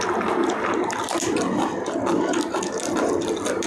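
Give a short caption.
Cooked buttered shrimp being peeled by hand: the shell cracks and crinkles with many small wet, sticky clicks.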